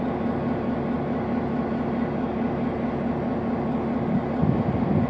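EMD GP9 diesel locomotive's 16-cylinder 567 two-stroke engine running with a steady drone, somewhat louder near the end.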